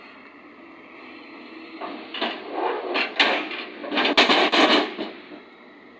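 Steel loading ramps of a lowboy trailer swinging down and banging onto the road: a run of loud clatter and bangs over about three seconds, the heaviest about halfway through, then two short clicks near the end.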